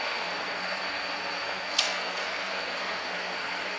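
Steady hiss from the TIG welding setup, with a sharp crack about one and a half seconds in as the arc strikes on 3/8-inch steel, then the arc's steady hiss.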